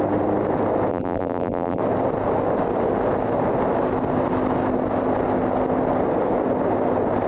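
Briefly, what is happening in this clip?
Steady heavy wind noise on the camera microphone of a 2009 Suzuki DR-Z400SM ridden at about 55 mph, with the bike's single-cylinder engine droning underneath.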